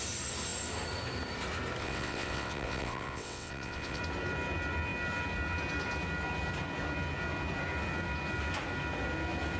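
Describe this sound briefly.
Tank cars and covered hoppers of a mixed freight train rolling past on curved track. Steady high-pitched wheel-flange squeal sounds over the rumble and clack of the wheels.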